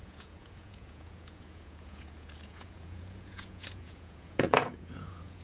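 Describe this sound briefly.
The thick, layered paper casing of a round aerial firework shell being cracked and picked apart by hand: scattered small cracks and snaps.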